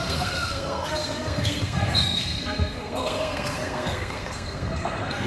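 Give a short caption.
A basketball game on a hardwood court: the ball bounces and players move while voices shout and call indistinctly, all echoing in a large hall.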